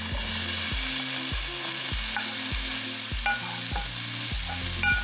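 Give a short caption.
Pepper strips dropped into a pan of carrots frying in hot olive oil, sizzling loudly.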